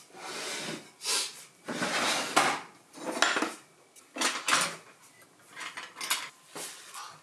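Dishes and cutlery being handled on a wooden dining table: an irregular string of short clattering, scraping bursts.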